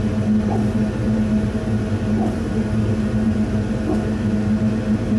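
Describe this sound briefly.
Laser cutter running a cutting job on birch plywood: a steady low hum from the machine's fans and air-assist pump.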